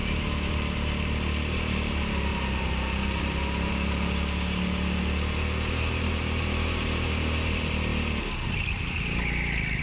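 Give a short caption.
Go-kart engine running hard under load, its pitch falling and climbing again several times as the kart slows and speeds up around the track.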